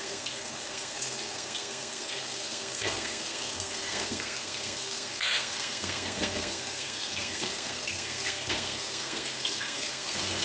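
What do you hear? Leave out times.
Shower running in a glass cubicle: water spraying steadily.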